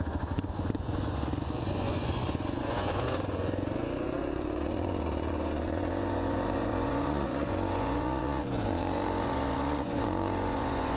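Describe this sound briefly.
Off-road vehicle's engine heard onboard at full speed on packed snow, revving up and down as the throttle opens and closes through corners.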